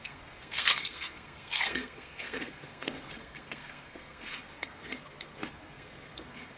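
Crunching bites into a crisp fried cracker (kerupuk): two loud crunches about a second apart, then smaller crackling chews and breaking pieces for several seconds, over the steady hum of an electric fan.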